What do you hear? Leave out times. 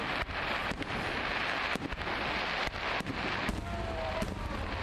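Fireworks display: aerial shells bursting in a rapid, continuous string of bangs and crackle, with a few faint whistles.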